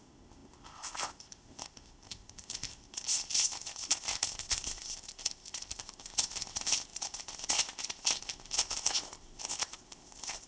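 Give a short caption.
Foil wrapper of a Topps Chrome trading-card pack being torn open and crinkled by hand.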